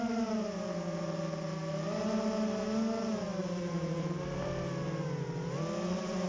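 FPV racing quadcopter's electric motors and propellers whining, heard from on board. The pitch dips and rises several times as the throttle changes, with a deeper dip and a quick climb back up near the end.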